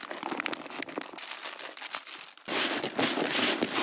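Dry groundbait with pellets and grains being stirred and mixed by hand in a bucket: a crackling, rustling sound made of many small clicks, louder and denser from about two-thirds of the way through.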